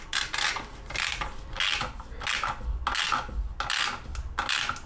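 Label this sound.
ratchet wrench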